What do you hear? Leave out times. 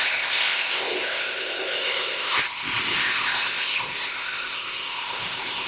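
Cordless cut-off tool's abrasive disc cutting through a sheet-steel repair panel: a steady grinding hiss over the motor's whine, which sags in pitch as the disc bites and picks up again.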